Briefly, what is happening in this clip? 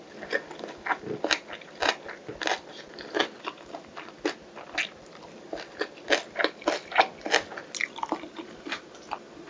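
Close-miked chewing of a mouthful of kimbap, with many small wet clicks of the mouth.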